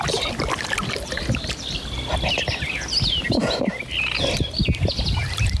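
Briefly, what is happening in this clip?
Kayak paddle blades dipping and splashing in calm river water, with dripping between strokes.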